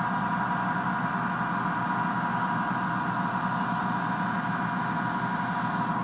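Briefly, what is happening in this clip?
Several M1A1 Abrams tanks idling together, their AGT1500 gas-turbine engines giving a steady whine of several fixed tones over a low rumble.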